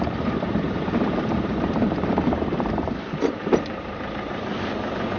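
Engine of the vehicle towing a boat trailer, running steadily down the slipway and across the sand, with two sharp knocks a little past halfway.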